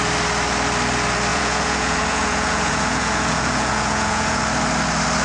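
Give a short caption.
Carlton SP6016TRX stump grinder running continuously under power at one steady loudness.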